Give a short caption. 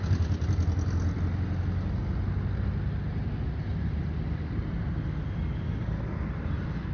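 Road traffic passing as a steady rumble.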